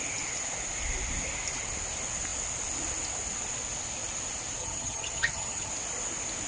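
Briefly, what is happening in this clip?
Water sloshing gently as men wade in a river.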